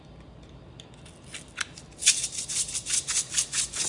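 A plastic seasoning shaker shaken hard over a mixing bowl, a fast run of small rattling ticks that starts about halfway in, after a couple of faint clicks. It is shaken a lot because the seal is stuck on and only a few small holes have been poked through the top.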